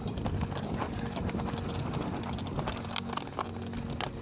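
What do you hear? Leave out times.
Mountain bike descending a rough dirt trail at speed: tyres rumbling over the ground, the frame and chain rattling with sharp clicks and knocks from bumps, and wind buffeting the camera microphone.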